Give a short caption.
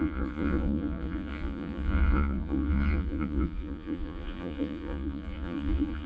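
A Vaucluse Junior sailing dinghy under way: water rushing along the hull, with wind buffeting the camera microphone.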